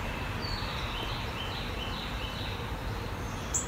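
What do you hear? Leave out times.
Outdoor background noise, a steady low hum.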